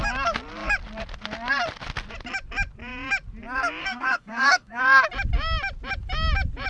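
Goose honking: a rapid run of honks, each rising and falling in pitch, settling into about three a second near the end.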